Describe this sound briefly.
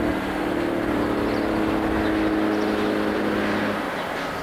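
Class 37 diesel locomotive's English Electric engine hauling tank wagons.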